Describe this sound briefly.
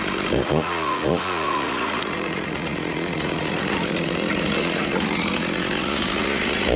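Chainsaw running at high revs, its engine note rising and sagging again and again as it is worked through wood.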